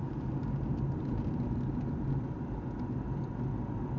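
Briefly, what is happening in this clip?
Steady engine drone and tyre noise inside a moving car's cabin as it drives a winding road.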